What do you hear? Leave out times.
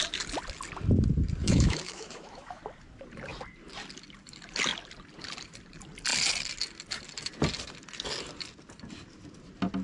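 Water splashing and sloshing beside a small fibreglass boat as a hooked fish is fought and brought in.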